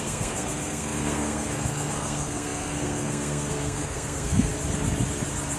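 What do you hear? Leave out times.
Insects buzzing steadily in a high, fast-pulsing drone over a low, steady machinery hum.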